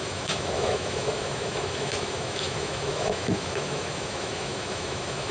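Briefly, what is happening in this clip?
Fingertips and fingernails tapping and pressing on a glass screen protector as it is settled onto a phone screen. There are a handful of short, sharp clicks.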